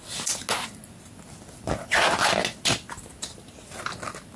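Soft handling noises of a ring-binder card album: two light clicks about half a second in, then a rustle as a page is turned around two seconds in, ending in a sharper click, with faint ticks after.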